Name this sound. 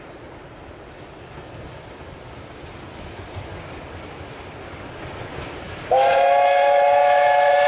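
passenger train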